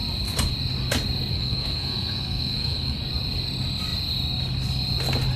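Crickets trilling in one continuous high, steady note, with a low steady hum underneath from about half a second in and a couple of faint clicks.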